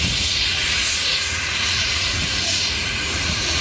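Steam locomotive venting steam from its cylinder drain cocks: a loud, steady hiss that swells and eases slightly every second or so.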